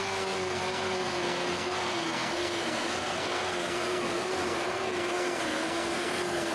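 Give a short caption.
Massey Ferguson pulling tractor's turbocharged diesel engine making a pull with the sled.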